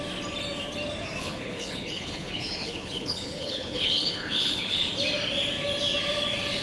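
Small birds chirping: many short high calls overlapping, growing louder and busier about halfway through.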